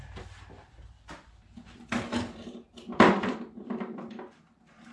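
Knocks and clatter of tools and objects being picked up and moved around, with two louder clanks about two and three seconds in that ring briefly.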